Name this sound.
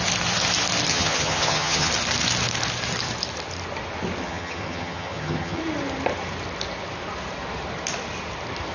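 frying food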